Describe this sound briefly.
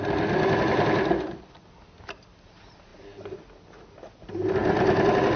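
Janome electric sewing machine stitching in short runs.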